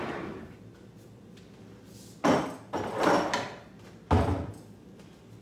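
A glass canister's lid scraping shut, then, about two seconds in, three knocks and thuds from a kitchen cupboard door being opened and shut as the canister is put away.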